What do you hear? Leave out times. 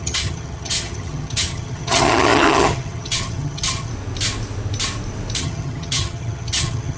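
Spray-on chrome spray gun rig at work.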